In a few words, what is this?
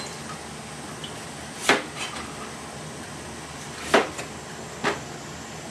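water tap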